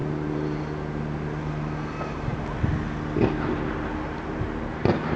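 Fireworks going off: a few sharp bangs, about two and a half seconds in, again half a second later and once more about four and a half seconds in, over a steady low mechanical hum.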